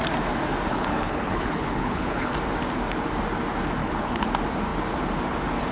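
A GWR Class 387 Electrostar electric multiple unit moving past close by: a steady rumble of wheels on rail with a few faint clicks.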